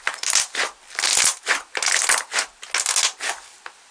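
Thick pink slime being pressed and kneaded by hand, giving a run of short crackling bursts, about three a second.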